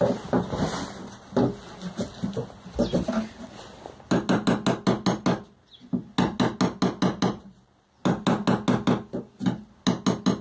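Round metal tip of a screwdriver tapping against the inside of a steel petrol tank, knocking dents out of its bottom from within. A few scattered knocks come first, then about a third of the way in quick runs of light metallic taps begin, around six a second, in several bursts with short pauses between them.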